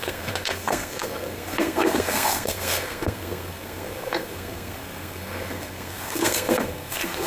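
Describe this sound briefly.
Handling noise of fabric-covered handmade journals: scattered light taps, clicks and rustles as they are picked up, turned over and set down on a cutting mat.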